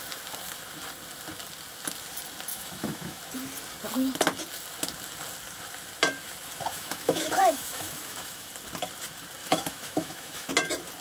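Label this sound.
stir-frying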